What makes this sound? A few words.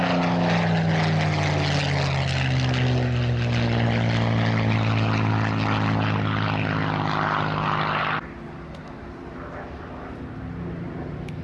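aircraft engine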